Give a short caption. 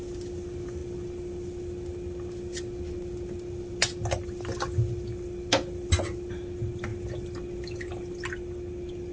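Scattered light clicks and taps of a knife peeling and cutting pumpkin, over a steady hum.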